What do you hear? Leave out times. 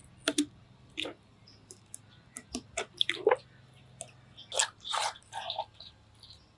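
Bare hand scooping thick wet batter out of a stone grinder bowl, irregular soft squelches and scrapes of fingers on wet stone.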